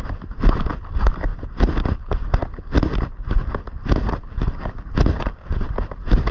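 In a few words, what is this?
footsteps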